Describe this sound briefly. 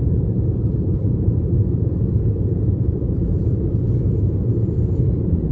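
Embraer E190 jetliner's twin GE CF34-10E turbofans at takeoff thrust, heard inside the cabin from a rear window seat: a loud, steady low rumble through the takeoff roll and climb-out, with a faint steady whine above it.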